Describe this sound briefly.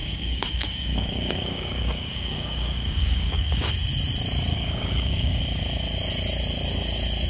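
Night insect chorus.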